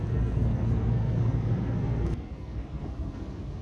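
Train carriage interior: a steady low rumble and hum of the train. About two and a half seconds in it drops suddenly to a quieter, even background noise.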